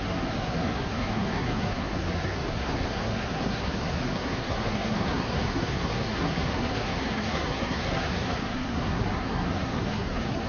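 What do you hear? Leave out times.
John Deere S780 combine harvester running steadily: a continuous engine and machinery drone with a low hum and a constant hiss over it.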